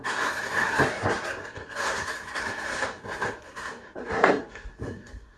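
Rustling and small knocks of packing items being handled, with one louder knock about four and a half seconds in.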